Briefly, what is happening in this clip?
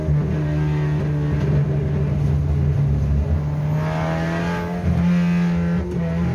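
Naturally aspirated Kadett GSI 2.0 four-cylinder with a 4-into-1 header and no air filter, heard from inside the stripped cabin while driven hard on track.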